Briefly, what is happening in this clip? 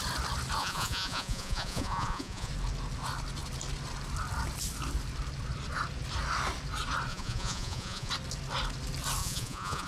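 Muscovy ducks eating, with many quick, sharp clicks and snaps of their bills at the food over a steady low background.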